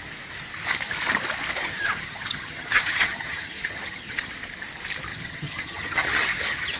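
Water sloshing and splashing in irregular bursts as a man wades waist-deep through a muddy pond, gathering and lifting a wet cast net.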